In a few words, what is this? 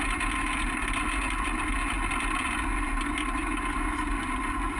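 kart engine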